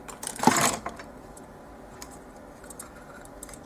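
Small metal binder clips clinking as they are handled and fitted onto a cardstock corner, with one louder metallic clatter about half a second in, then a few faint clicks.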